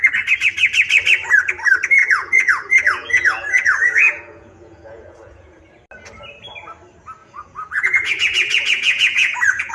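Caged black-throated laughingthrush (poksai hitam) singing loudly: a fast run of whistled notes, many sliding downward, for about four and a half seconds. A pause with a few soft notes follows, then a second run starts about seven and a half seconds in.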